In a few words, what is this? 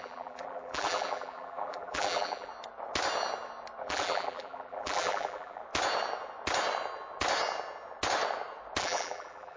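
pistol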